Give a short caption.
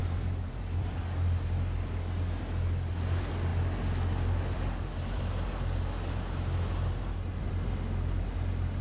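Motorboat engine running at steady cruising speed, a constant low drone, with water rushing along the hull and wind buffeting the microphone.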